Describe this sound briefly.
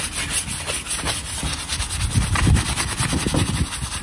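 Bristle brush scrubbing a foam-covered plastic air-conditioner grille in quick, irregular strokes.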